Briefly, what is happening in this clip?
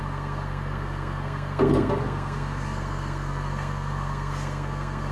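Crane engine running steadily at a low drone.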